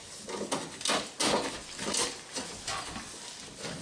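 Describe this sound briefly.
Phillips screwdriver working the screws out of a desktop PC's rear CPU fan shroud, with sharp irregular clicks and knocks of metal against the steel case and plastic shroud.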